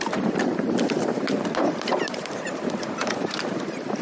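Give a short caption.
Split firewood being thrown by hand into a pickup truck bed: irregular wooden clunks and knocks as pieces land on the pile and the bed, sometimes several in quick succession, over steady background noise.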